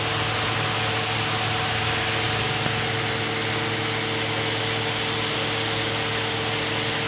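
Electric ventilation fan running steadily: an even hiss with a constant low hum underneath.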